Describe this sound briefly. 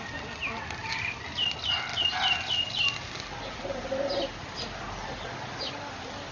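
Chickens clucking.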